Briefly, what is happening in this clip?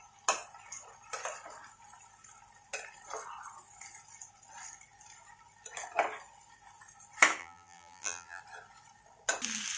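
Spoon stirring basmati rice into sautéed vegetables in an oiled pan, the stage where the dry rice is fried before water goes in. It scrapes, with sharp clinks and knocks against the pan, over a faint sizzle.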